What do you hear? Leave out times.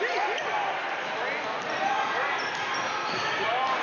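Basketball being dribbled on a hardwood gym floor, amid the steady hubbub of many overlapping voices from players and spectators echoing in a large hall.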